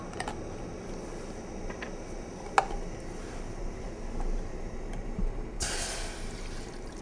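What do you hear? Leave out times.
Water poured from a plastic bottle into a Jetboil cooking pot on a lit gas canister stove, over a steady hiss. A few sharp knocks of the pot and gear being handled.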